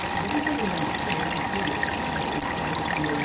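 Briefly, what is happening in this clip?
Water trickling steadily into a garden pond, a continuous soft splashing with small drips throughout.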